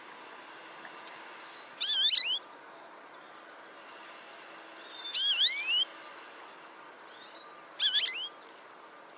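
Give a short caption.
Songbirds calling and singing.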